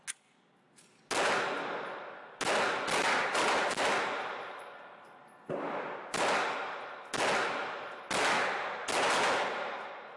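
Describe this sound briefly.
Springfield XD 9 mm pistol fired repeatedly in an indoor range, each shot a sharp crack with a long ringing echo. Roughly thirty shots, some single and some in quick strings of two to four.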